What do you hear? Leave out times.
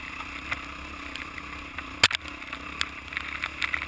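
Enduro dirt bike engine running under way on a rough trail.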